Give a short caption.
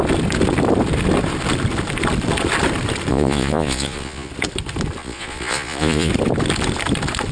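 Mountain bike riding over a loose gravel road: tyres crunching and the bike rattling over stones, with wind rumbling on the microphone.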